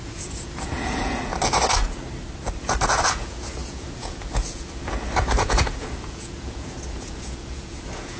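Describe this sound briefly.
Plywood model-kit parts being handled and pressed together: a handful of short scrapes and clicks of wood on wood, with quieter rubbing between.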